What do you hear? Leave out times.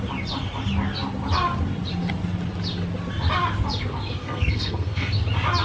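Chickens clucking and chirping: many short calls that fall in pitch, scattered throughout, over a low steady hum.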